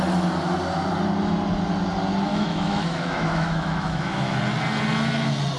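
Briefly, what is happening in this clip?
Banger racing cars' engines running hard around a shale oval, a loud continuous mix of several cars whose pitch rises and falls as they accelerate and lift for the bends.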